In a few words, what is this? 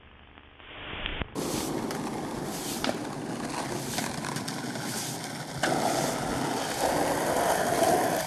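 skateboard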